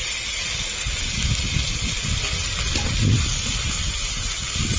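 Curry masala sizzling steadily in hot oil in a wok as the spice-rinsing water goes in, with a metal spatula stirring and scraping through it.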